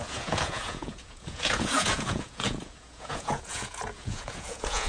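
Large corrugated cardboard shipping box being worked open with scissors: irregular scraping, crinkling and knocking of cardboard flaps and tape, loudest about two seconds in.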